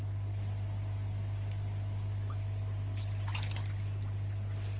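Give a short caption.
Koi feeding at the pond surface, with scattered small splashes over trickling water and a steady low hum.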